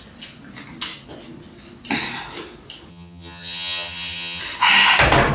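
A person eating chilli-hot sambal rice by hand: faint mouth clicks and smacks, then a long hiss of breath drawn in from about three and a half seconds in. Near the end comes a loud, sharp burst of breath.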